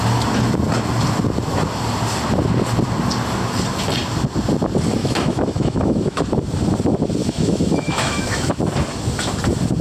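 Car-wash foam brush scrubbing a car's soapy body and windows in irregular swishing strokes, with wind buffeting the microphone.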